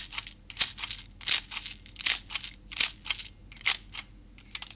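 Plastic airsoft BB speed loader pushing 0.25 g BBs into the BB chamber of a Storm 360 airsoft gas grenade. It gives a series of sharp plastic clicks and rattles, about two a second, each one a stroke of the loader.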